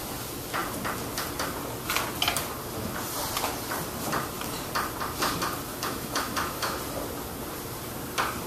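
Chalk tapping and scratching on a blackboard as an equation is written: faint, irregular clicks.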